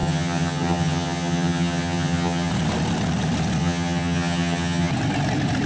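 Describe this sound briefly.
Bentley-Packard special's Packard V12 engine idling steadily, just after a cold start.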